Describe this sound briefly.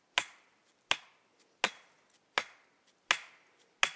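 A drive hammer pounding a thin, wood-reinforced steel tube stake into the ground.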